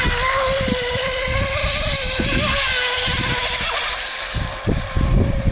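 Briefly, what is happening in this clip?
The brushless electric motor of a 3D-printed RC racing boat (a Tenshock Viper 1515 driving a flexible shaft) whines as the boat runs at speed.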